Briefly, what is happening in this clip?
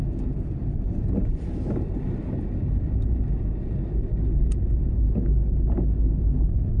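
A steady low rumble with occasional faint ticks scattered through it.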